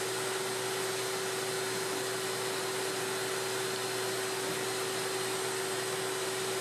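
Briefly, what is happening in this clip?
Vacuum cleaner running steadily, a constant rushing noise with a steady whine, drawing up dust as the condenser coil is brushed.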